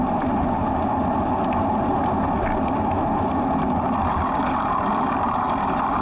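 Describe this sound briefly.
Steady wind rumble buffeting the microphone of a camera moving along the path, with a few faint clicks.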